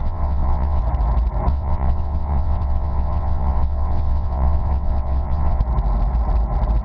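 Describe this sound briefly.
Steady wind and road noise from riding a bicycle at speed: a constant deep rumble of wind on the microphone with a hiss of tyres on the road.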